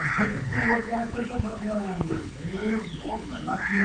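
Several short, harsh bird calls like caws, near the start and again near the end, over people talking in the background.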